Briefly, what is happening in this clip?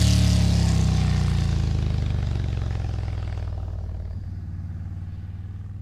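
Motorcycle engine revving hard.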